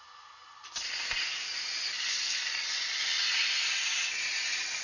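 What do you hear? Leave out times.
CNC plasma torch cutting steel plate.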